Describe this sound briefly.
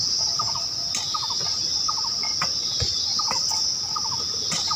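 Insects shrilling steadily at a high pitch.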